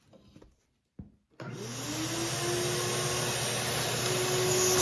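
Shop vacuum switched on about one and a half seconds in, its motor whine rising and settling into a steady run as it sucks rust sediment out of an old mower's fuel tank through a hose in the filler neck. A short hiss of compressed air from a blow gun comes near the end.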